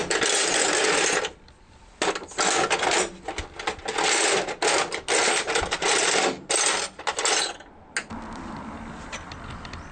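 Steel wrenches and hand tools clattering against one another in a full metal tool chest drawer as a hand rummages through it, in repeated loud bursts that die down about seven and a half seconds in.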